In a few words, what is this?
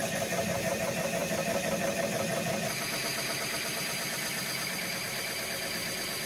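wood lathe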